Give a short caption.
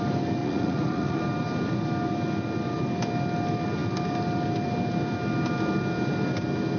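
Steady cabin noise inside an Embraer 195 airliner on approach: the rush of air past the fuselage and the hum of its General Electric CF34 turbofans, with several steady whining tones held throughout.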